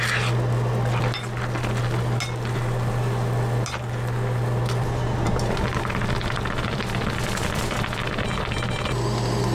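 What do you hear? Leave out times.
Earthenware pot set down on an induction hob with clinks.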